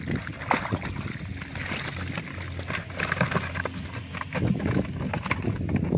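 Water splashing out of a large plastic bottle onto grass, with small live fish flopping and slapping on the wet grass in a string of irregular knocks.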